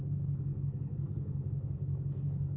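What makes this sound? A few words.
car engine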